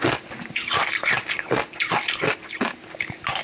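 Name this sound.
ice crunching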